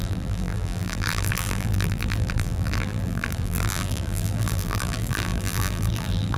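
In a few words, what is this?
plastic bag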